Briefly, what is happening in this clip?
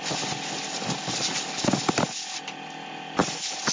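A screwdriver scraping caked grime off small chainsaw engine parts on an aluminium tray: repeated short scraping strokes, with sharp metallic clinks of the tool and parts against the tray.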